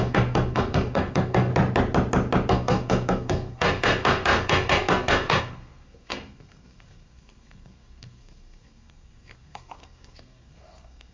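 Rapid, even strikes of a hard handheld object on a screen protector lying on a wooden board, about six a second for some six seconds with a brief break about three and a half seconds in: a toughness test of the protector. One more single knock follows shortly after.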